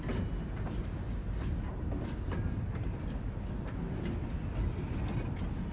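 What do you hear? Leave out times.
EMD SD70ACe-T4 diesel-electric locomotive rolling slowly with a train of gondola cars: a steady low engine rumble under scattered wheel clicks and knocks over the rail joints.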